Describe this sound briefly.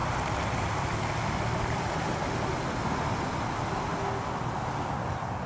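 Jeep Wrangler TJ engine running steadily as the Jeep drives away through muddy water, under a loud, even rushing noise.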